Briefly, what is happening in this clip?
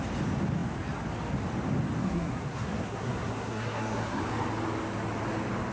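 City street traffic: a steady wash of road noise from passing cars, with the low hum of running engines.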